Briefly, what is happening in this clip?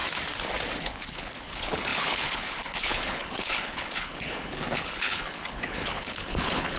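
Dead tree branches and twigs rustling, crackling and snapping irregularly as someone climbs a tree, with branches scraping close against the camera.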